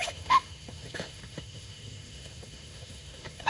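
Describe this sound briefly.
Domestic geese honking, about seven calls spread through the flock, some short and one longer. Many short sharp clicks in between are bills pecking at feed in a tub.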